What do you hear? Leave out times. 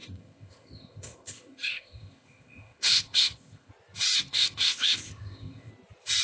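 A caged cucak cungkok leafbird calling with harsh, rasping notes, given singly and in quick runs of two to four, with a few faint whistled notes in between.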